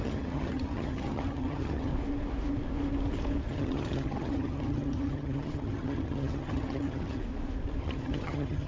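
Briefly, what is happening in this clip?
Mountain bike rolling fast over a forest trail: a continuous rumble of tyres on rough ground with rattling and clicking from the bike, over a steady hum.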